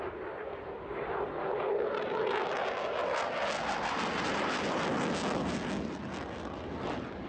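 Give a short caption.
Belgian F-16 fighter jet's single turbofan engine at high power through a display routine, the loud jet noise sweeping down and back up in pitch as the jet passes and turns, with a crackling edge.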